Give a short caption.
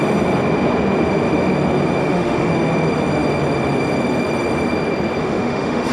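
Moscow Metro train pulling into the platform and slowing to a stop.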